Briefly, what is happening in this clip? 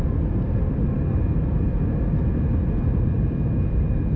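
Airbus A320 cabin noise in the climb after takeoff: its CFM56 engines and the airflow make a steady, loud low rumble, with a thin steady whine above it.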